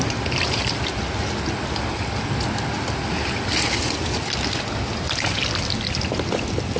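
Water splashing and sloshing in irregular short bursts, over a low steady rumble.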